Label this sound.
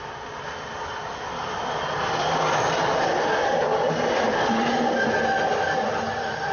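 hi-rail truck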